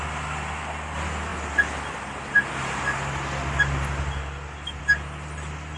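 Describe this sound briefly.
Tour bus engine running with a steady low drone, heard from on board.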